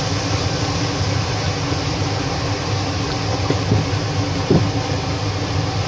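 Steady hum and hiss of a running fan, with a few faint knocks about three and a half and four and a half seconds in.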